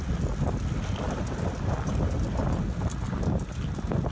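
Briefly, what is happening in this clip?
Wind buffeting the microphone of a camera carried on a moving road bicycle: a loud, gusty rumble throughout.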